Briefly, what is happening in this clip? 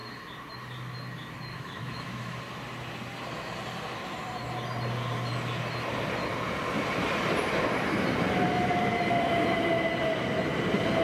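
Southern Class 377 electric multiple unit running slowly into the platform and braking. It rises to a loud rumble of wheels and motors with a falling whine and a steady high-pitched tone.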